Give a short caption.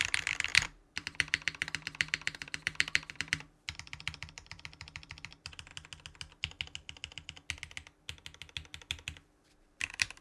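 Typing on a Kaze TKL custom mechanical keyboard with lubed, filmed linear switches, a polycarbonate plate and PBT keycaps.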